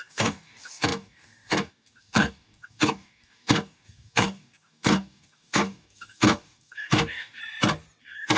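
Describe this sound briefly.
Wooden foot-operated lever rice pounder (khok mong) pounding rice in a stone mortar.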